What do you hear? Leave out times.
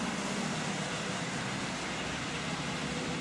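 A New Routemaster hybrid double-decker bus passes close by and pulls away along a wet street. Its engine hum sits under a steady hiss of tyres and traffic on the rain-soaked road.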